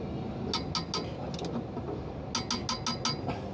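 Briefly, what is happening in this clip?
Ratchet wrench clicking in short runs of a few sharp metallic clicks, with single clicks between, while the bolts of a truck clutch pressure plate are tightened.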